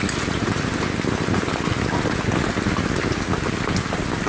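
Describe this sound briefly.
Steady pattering of falling water drops, rain-like, with scattered sharper drips.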